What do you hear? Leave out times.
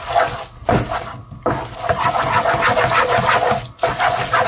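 Wooden spoon stirring instant noodles and bacon in a frying pan wetted with hot pasta water.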